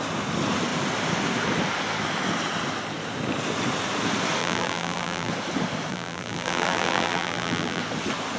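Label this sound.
wind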